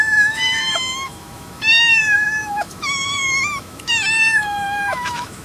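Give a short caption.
Two young tabby kittens mewing over and over.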